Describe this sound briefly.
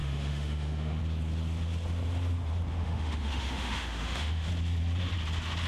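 Volkswagen Golf Mk2 rally car's engine running under load as the car drives along a loose gravel stage, its note holding fairly steady and dipping briefly a couple of times.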